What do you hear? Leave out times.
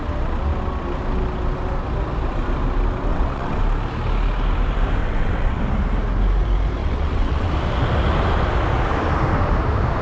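Steady road and engine rumble of a car driving through town traffic, with heavier vehicles such as trucks or buses in the mix.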